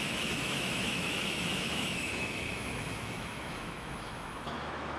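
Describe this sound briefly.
Tokaido Shinkansen train passing at speed.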